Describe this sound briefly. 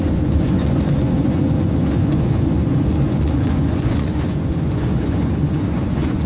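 Airbus A330 cabin noise heard from inside the cabin during the landing roll-out: the jet engines run at low power over the rumble of the wheels on the runway.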